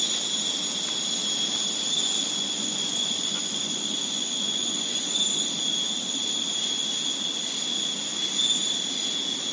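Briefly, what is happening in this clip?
Continuous high-pitched drone of an insect chorus, holding one steady pitch.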